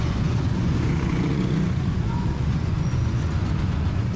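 Street traffic: a steady low rumble of vehicle engines and tyres on the road.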